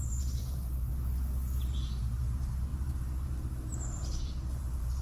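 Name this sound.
rumble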